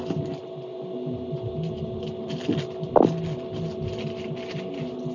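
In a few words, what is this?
packaging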